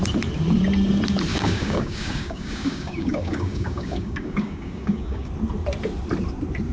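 Low rumble of wind and water around a small boat, with scattered light clicks and knocks and a brief low creak about half a second in.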